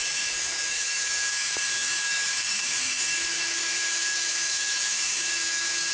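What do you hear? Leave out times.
Plunge-cut track saw ripping a full sheet of plywood along its guide rail, with its hose-connected dust extractor running.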